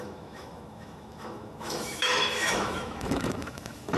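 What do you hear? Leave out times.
Steel torsion bar knocking and scraping as it is slid and turned in the chassis tube's reamed nylon bushes.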